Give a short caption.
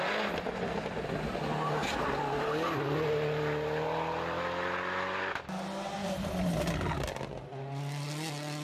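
Ford Fiesta WRC rally car's turbocharged four-cylinder engine at full throttle on a hill climb, its pitch rising and dropping again and again as it shifts through the gears and brakes for the bends.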